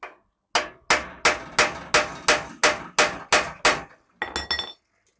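A hammer striking metal at a bicycle's pedal crank: about ten sharp blows, roughly three a second. Near the end come a few quicker metallic clinks with a ringing tone.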